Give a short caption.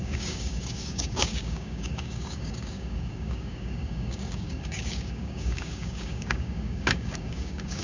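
Plastic double-disc CD jewel case being handled and opened by hand: scattered clicks, taps and scrapes of the plastic.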